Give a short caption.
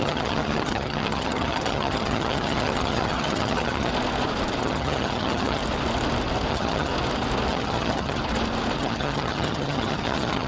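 Severe thunderstorm winds and wind-driven heavy rain pounding a vehicle, heard through its dash cam as a loud, steady rush of noise.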